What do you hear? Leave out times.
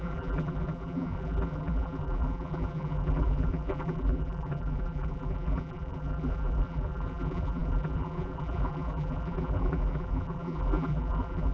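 Shinano Railway SR1 series electric train under way, heard from the driver's cab: a steady low rumble of running noise with a faint steady whine over it.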